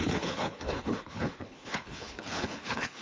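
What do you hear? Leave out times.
Small shovel digging and scraping into packed snow, in an irregular run of short scraping strokes.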